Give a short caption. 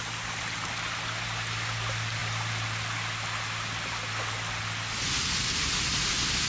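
Steady rushing of water in an open woodland culvert stream fed by storm runoff from a road sewer.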